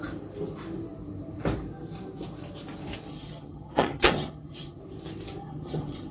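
Kitchen clatter: a steel cooking pot is handled and set down on the gas stove, with two loud clanks about four seconds in and a lighter knock a couple of seconds before.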